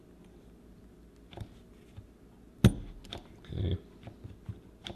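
Scattered small clicks and knocks of a bar clamp and a metal motorcycle brake master cylinder being handled while the plunger spring is held compressed. One sharp click a little under three seconds in is the loudest, followed by a short muffled rustle just before four seconds.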